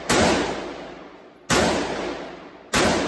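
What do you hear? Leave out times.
Sig Sauer M400 AR pistol firing single semi-automatic shots on an indoor range.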